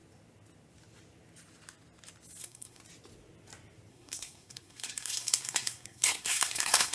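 Foil wrapper of a Panini Spectra football card pack crinkling as it is picked up and torn open, the noise starting about four and a half seconds in and loudest near the end.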